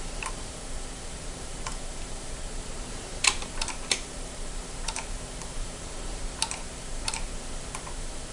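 Scattered sharp clicks of a computer mouse and keyboard, about ten in all, with a quick cluster of them near the middle, over a faint steady hum.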